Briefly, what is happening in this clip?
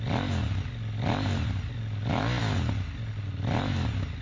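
KTM 890 Duke's parallel-twin engine, fitted with a full race exhaust, blipped on the throttle from idle.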